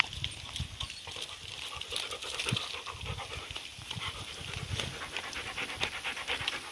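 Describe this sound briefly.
A dog panting steadily close to the microphone, with a few sharp ticks and scrapes of a knife blade scraping hardened pine resin off a tree trunk onto a piece of bark.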